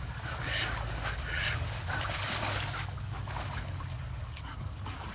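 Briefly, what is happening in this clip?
Ducks quacking repeatedly in short bursts, with a steady low hum underneath.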